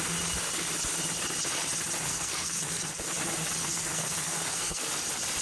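Battery-powered string trimmer running steadily at speed, with an even motor hum under the whirr of the line; it cuts off suddenly near the end.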